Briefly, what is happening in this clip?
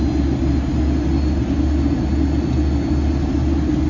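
Steady cabin roar of a Boeing 757-300 on its descent, jet engines and rushing air heard from a window seat beside the engine.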